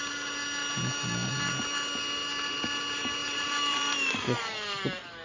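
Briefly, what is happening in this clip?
Mini handheld vacuum cleaner running with a steady high whine.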